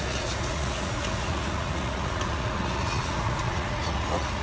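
Spoon stirring barbecue sauce in a small metal saucepan, with a few light clicks against the pan, clustered near the end. A steady low rumble runs beneath it.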